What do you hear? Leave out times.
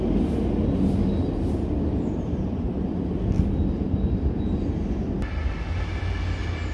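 City street ambience.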